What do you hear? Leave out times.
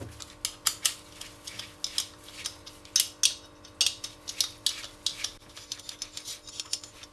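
Steel clutch parts of a Simson S51 engine clicking and clinking as they are handled and fitted together by hand.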